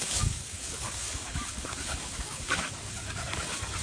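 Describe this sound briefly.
A Colby pit bull breathing hard close by in quick, noisy pants.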